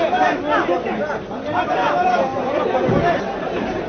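Several people talking at once: overlapping, indistinct chatter.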